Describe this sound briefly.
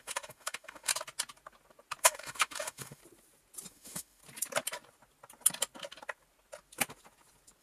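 A screwdriver driving the motor's remaining mounting screws into the vacuum cleaner chassis: irregular clicks, taps and scrapes of the tool, screws and parts being handled.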